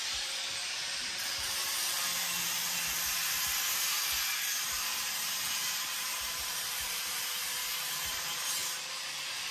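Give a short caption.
Handheld electric angle grinder running against a steel frame.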